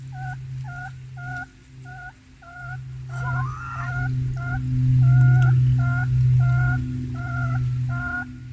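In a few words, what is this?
bird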